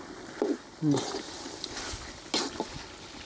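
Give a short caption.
Chicken frying in masala in a large metal pot, stirred with a ladle.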